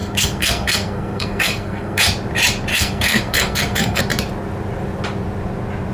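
A hand tool scraping in quick strokes along the edge of a 3D-printed plastic part, shaving off the elephant foot where it sat on the print bed. About seventeen short scrapes run over five seconds, coming faster and shorter near the end before they stop.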